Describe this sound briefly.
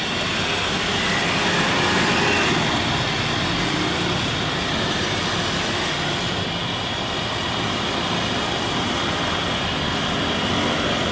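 Boeing 787 Dreamliner on final approach, its jet engines giving a steady roar with a high whine.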